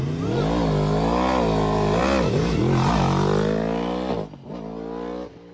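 Motorcycle engine revved in quick blips, then pulling hard under acceleration with its pitch climbing steadily. Near the end it sounds quieter and farther off, as a steady drone.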